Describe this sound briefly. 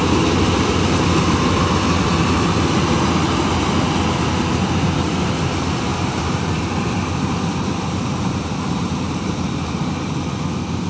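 Modified Yanmar 82 combine harvester's diesel engine and threshing machinery running steadily while cutting rice, growing gradually fainter as it moves away.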